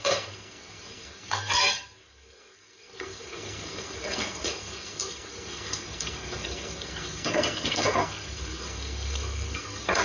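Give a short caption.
Metal cooking pots and utensils clinking and knocking.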